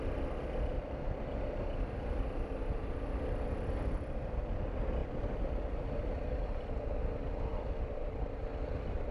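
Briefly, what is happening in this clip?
BMW G310GS single-cylinder motorcycle running steadily on a gravel road, heard from the rider's position with heavy wind rumble on the microphone.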